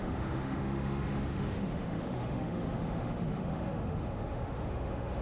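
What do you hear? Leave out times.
Onboard sound of a winged dirt kart's engine at racing speed, its pitch climbing on the straights and falling away into the turns, again and again.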